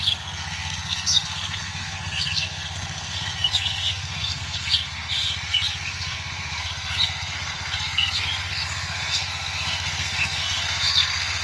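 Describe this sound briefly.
Birds chirping: many short, quick high calls scattered throughout, over a faint steady low hum.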